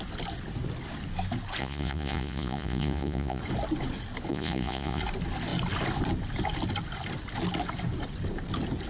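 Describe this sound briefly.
Wind buffeting the microphone and choppy sea water lapping against a small wooden outrigger boat's hull, with scattered knocks.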